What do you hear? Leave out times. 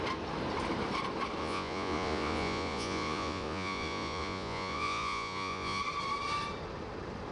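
Diesel locomotive horn, two long single-note blasts as a Romanian LDE2100 (060-DA) Sulzer diesel-electric approaches.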